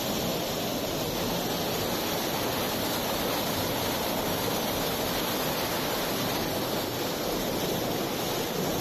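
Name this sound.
rushing water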